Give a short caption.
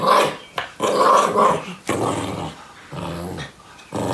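Small chihuahua–silky terrier mix dog growling in play as it tugs and shakes a plush owl toy: about a dozen short growls with pauses between.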